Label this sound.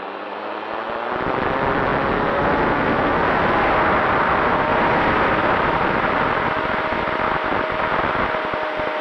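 RC plane motor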